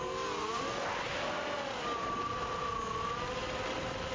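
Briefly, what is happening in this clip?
Mini racing quadcopter's 1806 brushless motors and carbon propellers whining in flight, the pitch wavering up and down as the throttle changes, over wind noise.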